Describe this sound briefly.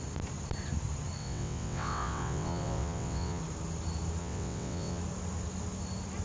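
Evening insect chorus.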